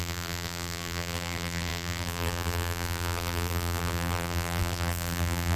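Road traffic noise: a steady low rumble of vehicle engines passing on the street.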